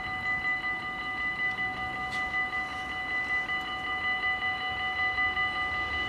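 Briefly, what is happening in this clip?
Level-crossing bells ringing steadily with a pulsing ring.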